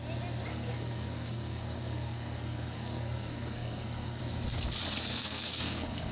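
A child sliding on his side along a wet plastic Slip 'N Slide water slide: a loud wet swoosh and splash lasting about a second, a little after four and a half seconds in, over a steady hiss.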